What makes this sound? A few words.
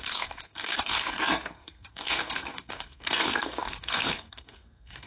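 card pack wrapper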